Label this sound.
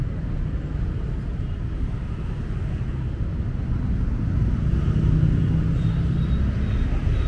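traffic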